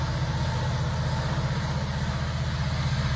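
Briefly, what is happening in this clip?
Norfolk Southern freight train's diesel locomotives running steadily as the train moves away down the line, with the engine sound slowly easing off.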